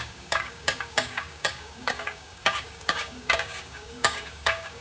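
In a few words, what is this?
frying pan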